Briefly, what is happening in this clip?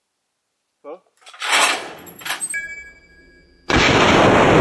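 A black powder shotshell fired from a 19th-century Sauer und Sohn drilling.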